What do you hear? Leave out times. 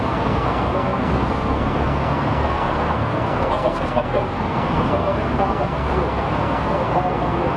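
Steady traffic noise from cars driving past on a busy multi-lane road, loud and unbroken throughout.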